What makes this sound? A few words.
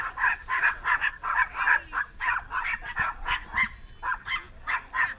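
dog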